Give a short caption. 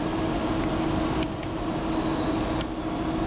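Powered-on CNC milling machine giving a steady mechanical hum with a constant low tone and a faint high whine that swells and fades, broken by a few faint clicks.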